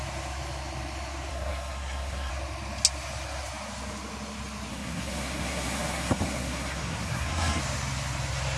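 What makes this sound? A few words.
truck engine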